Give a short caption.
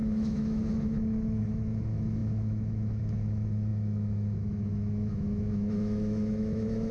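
Yamaha MT-09's three-cylinder engine with a Scorpion full-system exhaust, running at steady cruising revs on the move.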